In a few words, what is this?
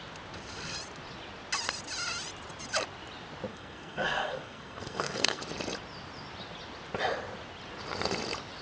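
slurping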